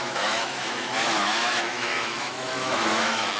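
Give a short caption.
Several off-road racing buggy engines running hard past the trackside, their pitch rising and falling as the drivers rev through and out of the turns.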